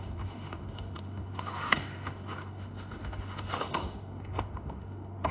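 Hands handling a small cardboard product box and plastic mailer packaging: crinkling with light taps and clicks, the sharpest tap about one and a half seconds in, and the box knocked down onto a tile floor near the end. A low steady hum runs underneath.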